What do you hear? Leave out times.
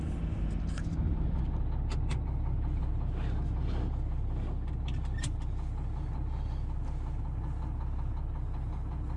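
A dump truck's engine idling, a steady low drone heard inside its cab, with a few light clicks of a seatbelt being buckled.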